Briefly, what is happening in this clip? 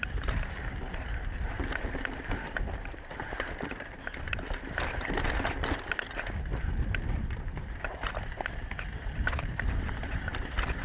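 Mountain bike riding fast down a dirt trail.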